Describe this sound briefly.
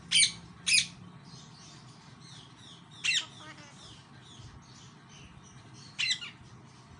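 Alexandrine parakeet squawking.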